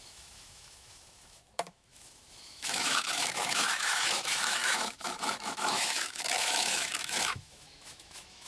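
Hand float rubbing in firm strokes over textured exterior render, a loud scraping that starts about two and a half seconds in and stops about seven and a half seconds in, with a single sharp knock just before it. It is the finishing coat being floated to blend the repairs into the wall.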